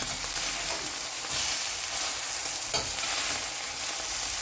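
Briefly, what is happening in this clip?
Eggs frying in a stainless steel pan with a steady sizzle. A spatula scrapes through the eggs and knocks against the pan now and then, about ten sharp clacks, some with a short metallic ring.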